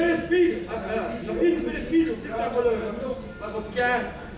Drunk people at the local bar. How this could be painful for neighbours everyday...